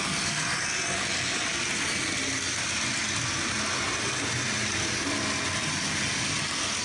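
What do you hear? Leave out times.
HO scale model diesel locomotive running steadily around sectional track with a few freight cars in tow, its motor and wheels making a continuous mechanical noise.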